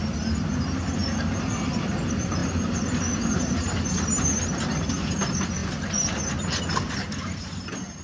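Diesel engines of heavy equipment running: a Hyundai 220-9S crawler excavator with dump trucks idling and manoeuvring. It is a steady low engine sound with a few faint knocks, and it fades away near the end.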